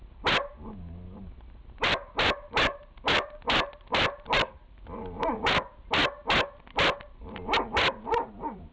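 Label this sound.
dog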